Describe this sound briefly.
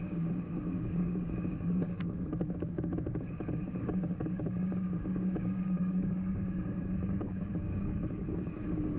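Trike's motor humming steadily while riding along, its pitch wavering only slightly.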